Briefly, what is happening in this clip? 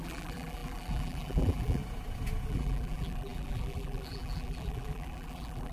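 JCB 3DX backhoe loader's diesel engine running steadily as the backhoe arm is worked.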